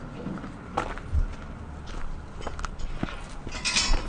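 Footsteps on gravel, a handful of uneven steps, over a low steady hum.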